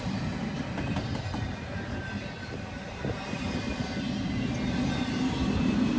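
Double-stack intermodal freight train passing close by, its well cars' wheels running on the rails with a steady low rumble that grows louder in the second half.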